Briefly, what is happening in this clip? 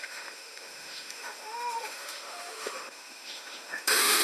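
Water poured from an aluminium pot into an aluminium pressure cooker.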